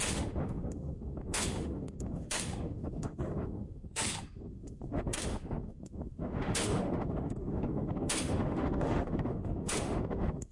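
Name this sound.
rifle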